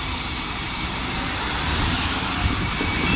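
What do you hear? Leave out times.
Tyne and Wear Metro train rumbling past on the rails over a level crossing.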